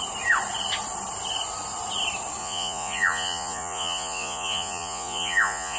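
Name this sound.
animal calls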